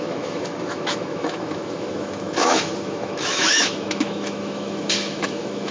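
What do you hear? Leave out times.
Cordless drill-driver run in about six short bursts, the last one longer, backing screws out of a stove made of stacked tin soup cans, with small metallic clicks between the runs.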